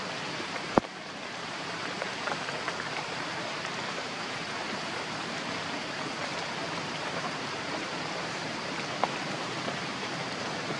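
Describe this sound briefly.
Steady rain falling on leaves and paving: an even hiss with a few faint ticks scattered through it.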